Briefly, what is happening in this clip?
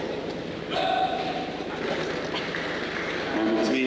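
Tennis balls bouncing on an indoor hard court between points: scattered sharp knocks over the hum of the hall, with faint voices.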